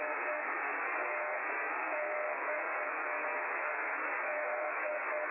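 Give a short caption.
Weak Morse code (CW) beacon on the 10-metre amateur band, received on a Yaesu FT-817: a single mid-pitched beep keyed slowly on and off in dots and dashes, about 9 words a minute, nearly buried in steady receiver static hiss.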